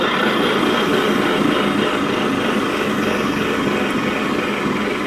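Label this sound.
potter's wheel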